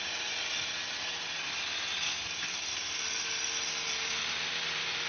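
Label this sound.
tractor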